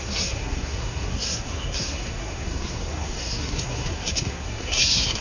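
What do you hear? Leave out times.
Fly line being stripped in by hand through the rod guides while bringing in a hooked fish: short, irregular hissing zips.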